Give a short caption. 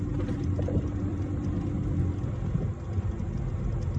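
A machine running steadily: a low rumble with a constant hum tone.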